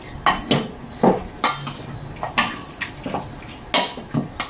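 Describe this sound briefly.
A spatula clinking and scraping against a stainless steel mixing bowl while stirring raw chicken pieces, in about fifteen irregular knocks.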